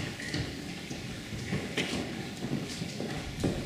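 Footsteps on a hard floor: a string of uneven knocks and taps as a person walks forward.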